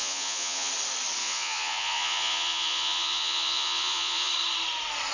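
E-flite Blade CP Pro electric RC helicopter's motor and rotor running with a steady high whine, then beginning to spool down near the end, the pitch falling.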